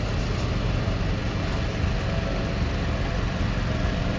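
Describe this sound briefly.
Engines running steadily: a heavy-duty work pickup towing a trailer-mounted machine rolls slowly past, with a continuous low rumble and no distinct events.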